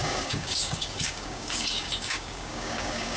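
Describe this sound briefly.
Lemon being squeezed by hand over a sieve into a bowl: faint squelching and juice dripping and splashing into the liquid, in scattered short ticks.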